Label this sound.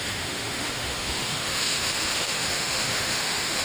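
waterfall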